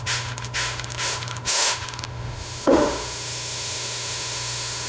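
Hand-held trigger spray bottle squirting liquid: several quick sprays, with the longest and loudest about 1.5 seconds in. A single knock follows about 3 seconds in, then a faint steady hiss.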